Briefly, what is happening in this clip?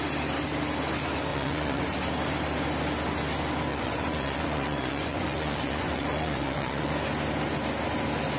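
Steady running of asphalt mixing plant machinery and diesel engines.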